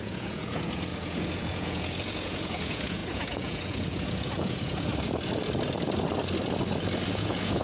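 Truck engine running with wind and road noise, heard from the open back of the moving truck; it grows steadily louder as the truck picks up speed.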